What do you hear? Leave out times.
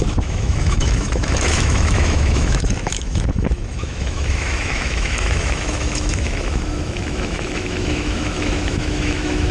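Mountain bike descending fast: the frame and parts rattle and clatter over rough forest trail.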